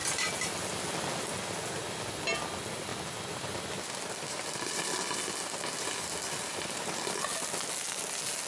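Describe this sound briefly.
Food sizzling in a hot pan, with scattered clicks and knocks of cooking utensils against it.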